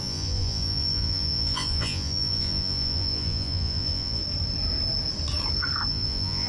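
A metal spoon clinks twice against a ceramic bowl about one and a half seconds in, with a few softer knocks and scrapes later, as filling is spooned into the bowl. Under it runs a continuous high-pitched whine.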